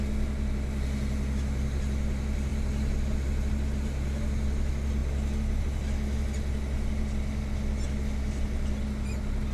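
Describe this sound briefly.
Mercedes-Benz Actros MP1 2643 truck's diesel engine heard from inside the cab, running at a steady cruise. It makes an even low drone that holds one pitch throughout, with road and cab noise.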